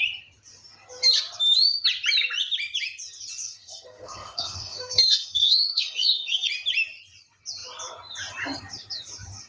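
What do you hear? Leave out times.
A mixed chorus of several birds: fast runs of high, thin chirps overlapping with varied whistled phrases whose notes sweep down in pitch, coming and going in bursts.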